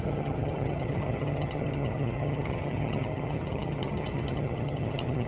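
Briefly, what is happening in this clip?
Low, steady rumble of a car driving along a road, with occasional faint clicks.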